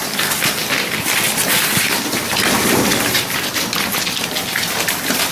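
Cavalier King Charles spaniel puppies scrabbling about on newspaper: a steady crackle of rustling paper and small scratching clicks.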